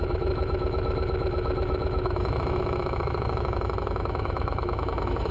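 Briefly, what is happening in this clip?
Yamaha motorcycle engine running steadily while riding at low road speed.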